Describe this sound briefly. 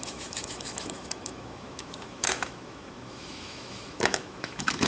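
Irregular small metallic clicks and scratches of tweezers and a screwdriver against an iPhone 6 Plus's aluminium frame and its tiny screws. The clicks are unevenly spaced.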